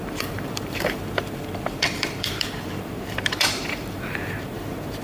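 Fingernails picking at and peeling the protective sticker off the base of a white plastic ClicBot module: scattered small clicks and ticks, the sharpest about three and a half seconds in, then a brief soft rustle.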